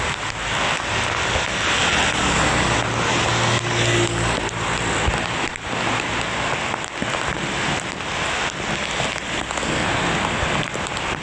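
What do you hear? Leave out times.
Heavy rain falling steadily on a wet road.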